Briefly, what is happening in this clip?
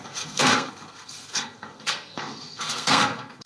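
A steel knife blade being set down and handled on a hard table top: a series of knocks.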